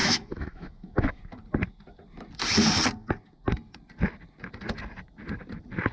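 Cordless drill running in two short bursts of about half a second each, at the start and about two and a half seconds in, as the bit works at a steel rivet holding a worn mower-deck blade brake pad. Scattered clicks and knocks fall between the bursts.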